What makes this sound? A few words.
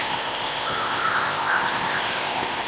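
bird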